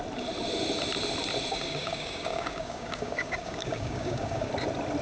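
Underwater coral-reef ambience heard through an underwater camera: scattered crackling clicks over a steady hiss. A diver's sharp inhale through a scuba regulator comes right at the end.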